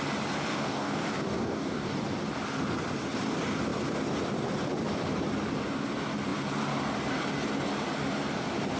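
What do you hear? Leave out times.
Turboprop engines of a C-130J Super Hercules running steadily on the ground: a constant drone with a steady low propeller hum.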